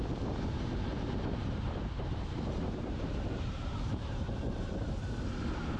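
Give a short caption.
Motorcycle engine speeding up, its pitch rising several times as it goes up through the gears.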